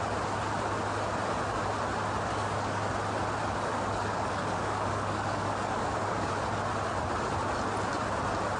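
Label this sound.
golf iron strike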